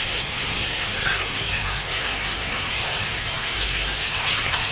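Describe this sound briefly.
Steady hiss of rain falling, with a few sharp ticks.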